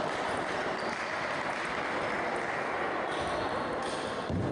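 Table tennis balls clicking off bats and tables from several matches at once in a sports hall, over a steady murmur of voices. A dull thump comes near the end.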